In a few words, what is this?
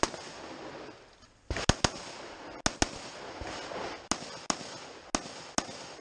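rifle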